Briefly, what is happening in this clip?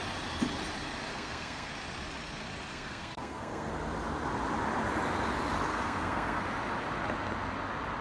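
Diesel buses and road traffic passing in the street.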